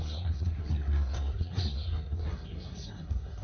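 Small birds chirping, many short falling chirps repeated throughout, over a low steady rumble.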